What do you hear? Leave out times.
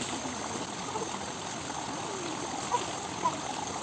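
A steady rushing, water-like background noise, with a few brief sharper sounds over it.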